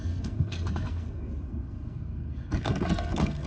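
A hand rummages through a plastic storage tote of belts and bagged gear: a few clicks and rustles in the first second. A steady low rumble runs underneath, and a voice and a short laugh come near the end.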